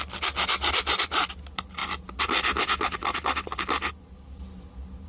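Small hand file rasping back and forth in quick strokes on the leading edge of a homemade battery adapter, smoothing that edge so a battery will slide in more easily. There are two runs of strokes with a short pause between them, and the filing stops about three and a half seconds in.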